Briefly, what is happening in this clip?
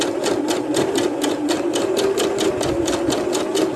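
Bernette domestic sewing machine stitching at speed during free-motion quilting: a fast, even needle clatter over a steady motor hum.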